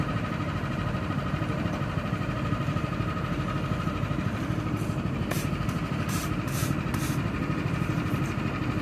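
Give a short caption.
An engine idling steadily throughout, under the scraping and rattling of a rake spreading and levelling loose tarmac chippings on a pothole patch.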